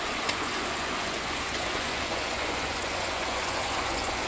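Turkey deep-frying in a pot of hot oil over a propane burner: a steady sizzling and bubbling. There is a light click about half a second in.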